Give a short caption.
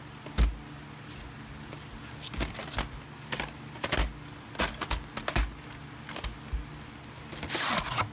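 Irregular plastic clicks and knocks from a VHS cassette and its case being handled.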